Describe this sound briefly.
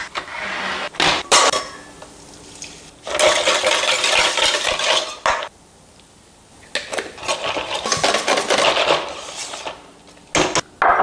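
Kitchen utensils at work in bowls and pans: several stretches of brisk scraping and clinking of a whisk against mixing bowls, with sharp clinks of metal and ceramic between them.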